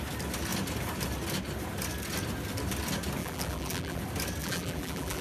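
Office printer running a print job, with a steady mechanical whir and a sharp click about twice a second as sheets are fed out onto the output tray.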